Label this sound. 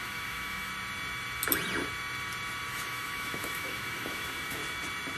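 stepper motor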